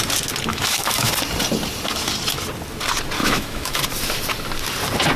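Comic books and loose papers rustling and crinkling as they are shuffled through by hand in a plastic tub, with irregular light clicks and knocks.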